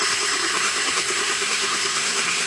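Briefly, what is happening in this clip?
Homemade scroll saw running steadily: a small DC motor, fed from a 5 V USB power bank, whirring as it drives a reduction gearbox and crank that work the blade arm.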